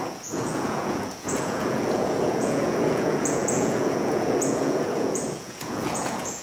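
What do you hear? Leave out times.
Burning wicks of a spinning fire hoop whooshing.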